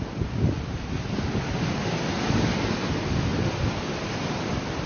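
Small waves washing over shoreline rocks, with wind buffeting the microphone in uneven gusts.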